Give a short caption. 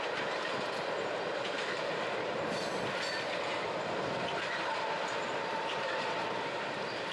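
Railroad cars rolling past on the track, their wheels clicking over the rail joints.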